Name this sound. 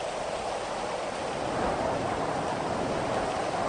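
rain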